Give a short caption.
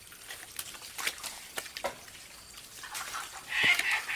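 Water splashing and trickling.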